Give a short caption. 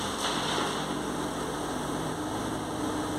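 JCB 803Plus mini excavator's diesel engine running steadily while its bucket digs into broken concrete rubble.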